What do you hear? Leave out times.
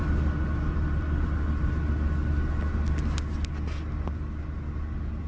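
Inside the cabin of a Suzuki FX, whose small three-cylinder engine drones steadily at high cruising speed under road and wind noise.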